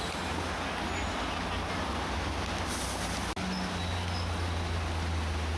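Outdoor background noise: a steady low rumble with a faint hiss over it, broken by a momentary dropout about three and a half seconds in.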